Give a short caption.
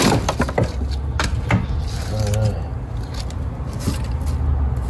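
Rotted wood of a door jamb being pulled and broken out by hand.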